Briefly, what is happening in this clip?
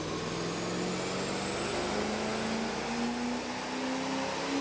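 Holden VZ SS Ute's LS1 V8, with a custom cam, 1-3/4-inch headers and a single 3-inch exhaust, idling.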